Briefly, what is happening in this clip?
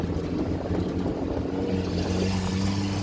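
Off-road vehicle's engine running as it drives a rough trail, heard from inside the cab.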